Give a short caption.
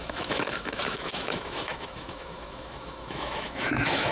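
Crinkling and rustling, like a plastic bag or wrapping being handled, mixed with sharp clicks and taps of small parts.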